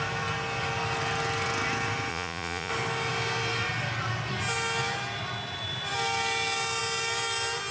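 Many horns blowing at once from a dense crowd of motorbikes, long overlapping held blasts over the steady noise of the traffic. More horns join in about four seconds in.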